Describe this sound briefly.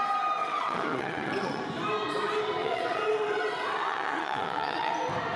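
Basketball game sound in a gymnasium: the ball bouncing on the hardwood floor amid raised, echoing voices of players and spectators, with repeated held calls through the hall.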